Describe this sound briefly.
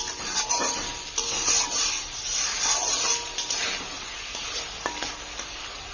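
Spice paste of onion, garlic, tomato and chilli sizzling in oil in a wok just after a splash of water, being fried down until the oil separates.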